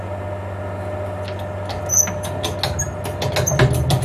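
A string of irregular sharp clicks and knocks from hands working on the milling machine's head, starting about one and a half seconds in and loudest twice, over a steady low hum.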